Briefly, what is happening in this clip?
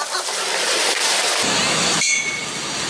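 Scattered clicks, knocks and rustling of someone walking out of a building.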